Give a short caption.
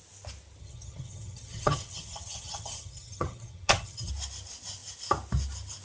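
A wooden rolling pin rolling and rubbing over rounds of dough on a bamboo chopping board, with irregular knocks and clicks as the pin and dough are moved about.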